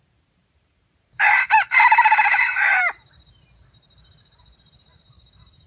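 Red junglefowl rooster crowing once: a short crow of under two seconds, with a brief break after its opening note and a drawn-out final note that falls away at the end.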